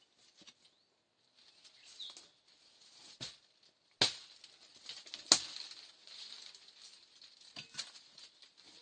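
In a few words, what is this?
knocks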